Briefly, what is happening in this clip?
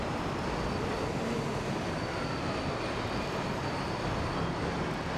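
R160 subway train pulling away along an elevated steel line, its wheels and motors running steadily.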